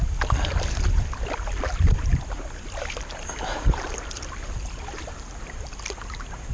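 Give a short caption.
Kayak paddle splashing in the water with each stroke.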